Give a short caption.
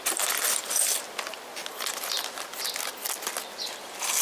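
Thin plastic bags crinkling and being snipped open with scissors, with small plastic toy bricks clattering out onto a plastic plate in several loud bursts.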